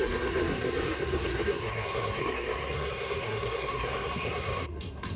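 Tilt-head stand mixer's motor running steadily, its flat beater beating egg and extracts into creamed butter; a higher whine joins about one and a half seconds in, and the motor cuts off suddenly about four and a half seconds in.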